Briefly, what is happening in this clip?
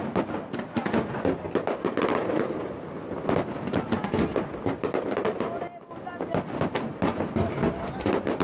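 Aerial fireworks display: shell bursts and crackling follow one another in quick succession.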